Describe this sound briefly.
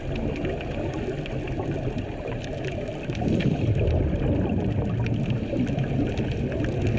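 Muffled underwater noise, with a scuba diver's regulator breathing.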